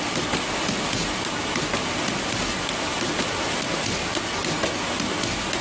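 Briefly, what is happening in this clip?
Parcel-sorting conveyor running.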